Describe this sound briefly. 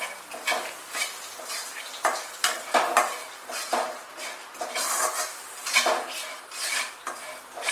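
Ghee sizzling in a nonstick kadai with green chillies, dried red chillies and panch phoron, stirred with a spatula.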